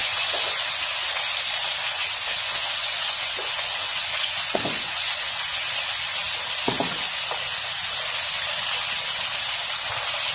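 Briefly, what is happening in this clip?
Flour-coated chicken pieces deep-frying in a pan of hot oil: a steady sizzle with scattered small pops and crackles.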